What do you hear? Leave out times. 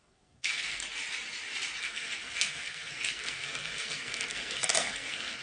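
Marbles rolling down a wooden-and-plastic marble run: a steady rolling rattle with many sharp clicks along the way.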